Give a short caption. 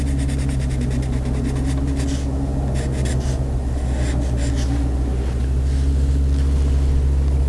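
A Derwent Drawing coloured pencil scratching across paper in short strokes, pressed hard to lay down white highlights, over a steady low hum.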